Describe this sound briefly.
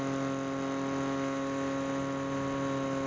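The Bix3 RC plane's electric motor and pusher propeller whining steadily in flight, its propeller seriously damaged.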